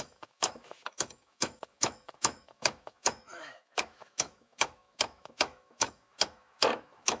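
Sharp, evenly spaced clicks, about two and a half a second, from hand work on a 1996 Mustang's steering shaft coupling under the dash.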